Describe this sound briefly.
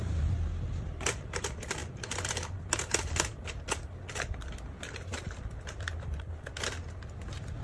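Irregular plastic clicks and taps as hands handle a WPL C64-1 RC crawler truck's plastic body and parts, over a low rumble of handling noise.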